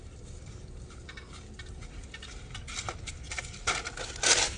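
Footsteps and rustling of dry grass and brush drawing closer, getting louder in the second half, with the loudest brush about four and a half seconds in, over a steady low rumble.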